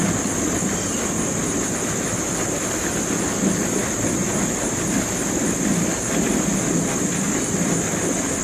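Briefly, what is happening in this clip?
Insects trilling steadily in a high, unbroken drone, over a low, uneven rumble.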